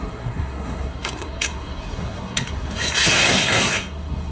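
Long metal tubes knocking and clinking as they are handled, then a loud scrape lasting about a second near the end as they slide into the back of a van.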